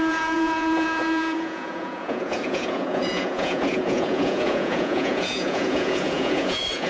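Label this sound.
trolley car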